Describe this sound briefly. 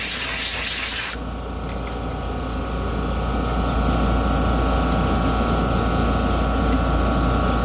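A motor-driven air blower running with a steady drone.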